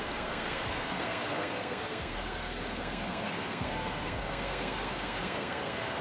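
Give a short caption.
Heavy typhoon rain and wind.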